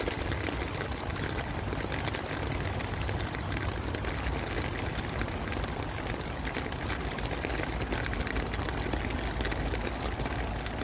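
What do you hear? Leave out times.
Steady rain falling, with many small drops ticking close by and a low rumble underneath.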